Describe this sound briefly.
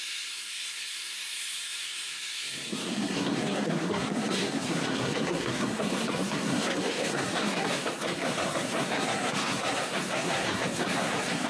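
Narrow-gauge steam locomotives: first a steady hiss of escaping steam.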